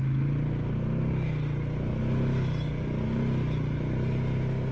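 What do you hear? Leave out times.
ATV engine running under way.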